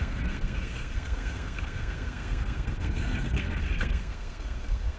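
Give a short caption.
Strong wind buffeting the camera microphone in a steady low rumble.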